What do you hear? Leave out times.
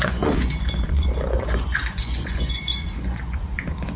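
Cat eating from a ceramic bowl: soft crunching and many small clinks against the bowl, with a few sharp ringing clinks.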